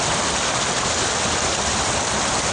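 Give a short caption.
Shallow stream running steadily over rocks, a continuous rushing of water.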